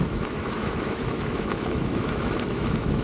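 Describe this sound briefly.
Wind buffeting the microphone, with a low, steady rumble from an electric unicycle rolling over a gravel path, and a few brief gusts.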